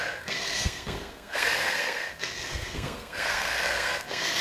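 A person breathing hard and loud through the mouth during frog jumps, about three forceful breaths roughly a second and a half apart. Faint low thuds of sneakers landing on an exercise mat come in between.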